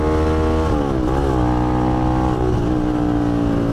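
Motorstar Z200 sport bike's engine running hard under way, with wind on the microphone. About a second in the revs dip and pick up again as it shifts gear, then hold steady at a lower pitch.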